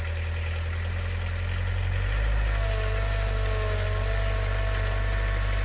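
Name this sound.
engine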